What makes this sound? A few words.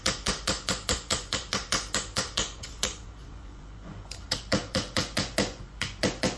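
toy hammer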